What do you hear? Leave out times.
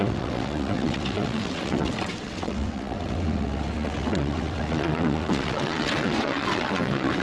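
Wind buffeting a microphone mounted on a pickup truck driving over rough ground, over a low rumble, with scattered knocks and rattles from bumps.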